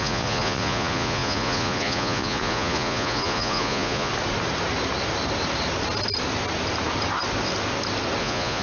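Shiba Inu dogs close by being petted: faint animal sounds and a few light clicks over a steady background hiss.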